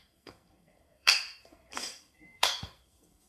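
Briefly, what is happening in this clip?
Wooden kendama being played: the ball knocks against the cups and spike in a string of about eight sharp clacks at irregular intervals.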